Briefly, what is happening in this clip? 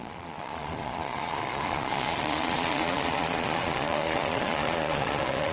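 E4 series Max double-decker Shinkansen train moving along the platform.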